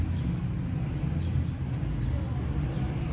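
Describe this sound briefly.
Street traffic running steadily.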